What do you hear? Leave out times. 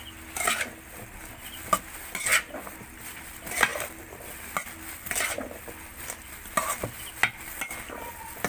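A spoon tossing corn salad (sweet corn kernels and chopped vegetables dressed with olive oil) in a stainless steel bowl: wet rustling of the vegetables.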